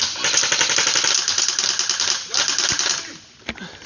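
Airsoft M4-style rifle firing on full auto: a fast, even rattle of shots for about two seconds, then a short second burst, then it falls quiet with a few single clicks.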